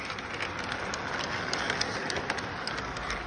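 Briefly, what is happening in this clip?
Electric model train rolling along its track: a steady running rumble of wheels and motor, with scattered small clicks.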